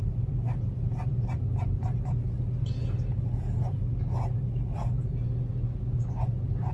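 Sakura Gelly Roll white gel pen scratching across heavyweight black mixed media paper in quick, short hatching strokes, over a steady low hum.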